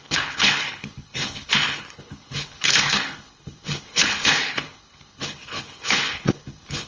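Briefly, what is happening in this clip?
Knife slicing carrots into rounds on a cutting board: runs of quick, crisp cuts, each ending in a tap of the blade on the board.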